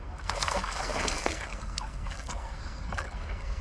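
A hooked flathead splashing at the surface of shallow water as it is drawn in to the rocks, in a run of irregular crackly splashes. A steady low rumble of wind on the microphone runs underneath.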